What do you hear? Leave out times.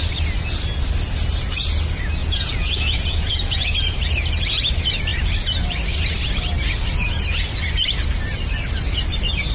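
Outdoor ambience of many short bird chirps and calls throughout, over a steady high whine like insects and a low rumble of background noise.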